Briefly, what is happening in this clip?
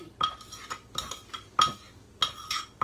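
A wooden pestle and a spoon knocking and scraping against a clay mortar as green papaya salad is pounded and tossed. The knocks come in quick runs, each with a short ringing clink.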